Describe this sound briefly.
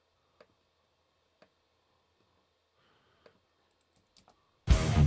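A few soft computer mouse clicks.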